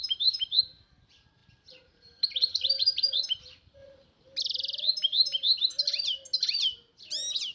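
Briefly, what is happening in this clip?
European goldfinch singing.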